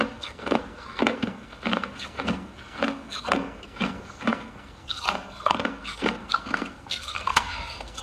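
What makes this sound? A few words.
ice chewing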